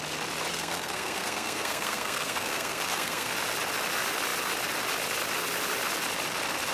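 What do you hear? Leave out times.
Mitsubishi Lancer Evolution VII's turbocharged four-cylinder engine accelerating hard.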